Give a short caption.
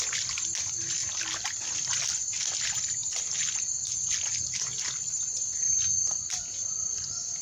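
A steady high-pitched chorus of insects, with scattered crackles and rustles of footsteps and leaves brushing past as someone walks through wet undergrowth.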